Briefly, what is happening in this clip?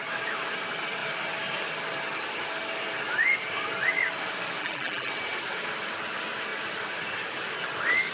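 Bosch cordless stick vacuum running with a steady motor whine, while a caique parrot gives about eight short, rising whistled chirps over it.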